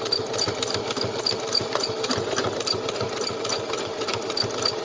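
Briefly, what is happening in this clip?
Domestic sewing machine doing free-motion embroidery: a steady motor hum under a fast, even run of needle strokes.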